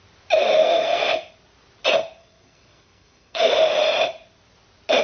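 Forceful karate breathing, a kiai-style ibuki breath: two long, hissing exhalations pushed out through the open mouth with a throaty edge. Each is followed by a short sharp breath.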